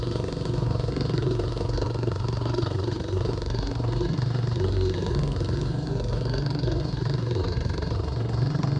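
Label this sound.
boat engine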